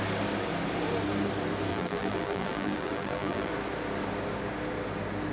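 A motor running steadily: a low mechanical hum with a few held drone tones that shift slightly in pitch.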